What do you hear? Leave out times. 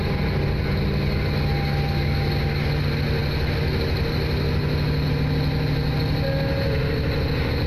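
Diesel railcar running, heard from inside the passenger cabin: a steady engine hum mixed with the rumble of the train moving along the track.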